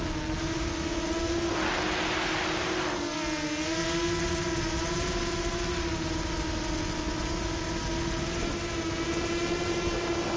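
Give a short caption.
Emax 250 racing quadcopter's four Emax MT2204 2300KV brushless motors spinning HQ 6045 props at speed, heard from the onboard camera: a steady high motor whine that dips in pitch briefly a few times, with several bursts of rushing air noise.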